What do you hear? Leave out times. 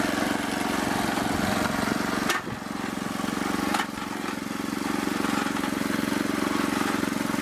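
Small gasoline engine running steadily as it drives a log splitter. Sudden sharp knocks break in several times.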